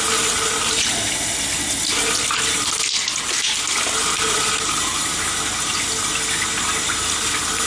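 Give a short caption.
Kitchen tap running steadily, the water splashing over leafy greens being rinsed under it.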